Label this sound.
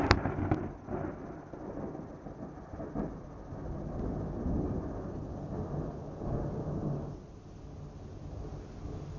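thunder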